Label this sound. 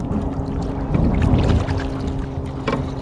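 water splashing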